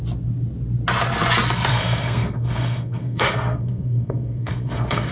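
Hands handling an iPhone and its USB-C to Lightning cable on a tabletop: about a second and a half of rubbing and scraping, then a sharp click a little under three and a half seconds in as the Lightning plug goes into the phone's port, followed by a few lighter clicks and taps.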